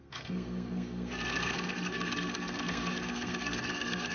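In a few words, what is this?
sewing machine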